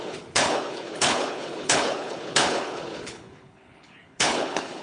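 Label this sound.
rifle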